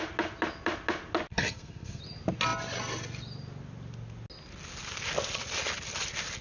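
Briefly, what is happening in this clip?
A cleaver chopping on a wooden cutting board.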